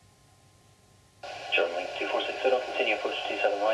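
Air traffic control radio: a faint hiss with a steady hum, then about a second and a half in a transmission cuts in abruptly and a voice talks over the radio, thin and narrow-sounding.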